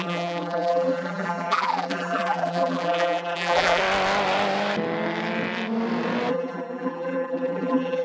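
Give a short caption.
Competition car engines revving hard and lifting off through tight corners, the pitch climbing and dropping again and again, with tyre squeal.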